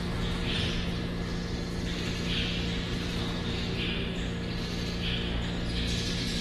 太麻里火車站, Taitung County - In the station hall
In the station hall, birds sound, Footsteps